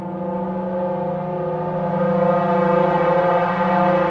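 A film-score drone: a sustained chord of several steady held tones, swelling louder about two seconds in.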